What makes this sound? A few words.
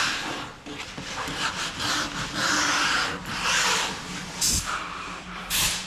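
sandpaper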